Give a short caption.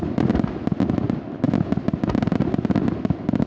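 Aerial fireworks going off in a dense, rapid barrage of bangs and crackles.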